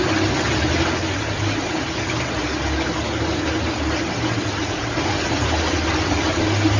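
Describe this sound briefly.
Steady rushing water with a low, wavering rumble, echoing in a tunnel-like channel.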